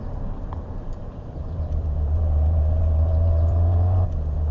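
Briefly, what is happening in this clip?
Mercedes-AMG GLE 53's 3.0-litre turbocharged inline-six accelerating.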